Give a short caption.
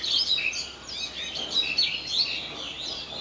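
Birds chirping and singing: dense runs of short, quick, high-pitched calls that come in several bouts with brief lulls between them.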